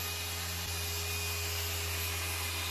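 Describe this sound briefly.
Machine polisher with a small pad running steadily on a car's painted tailgate, polishing out swirls and sanding marks.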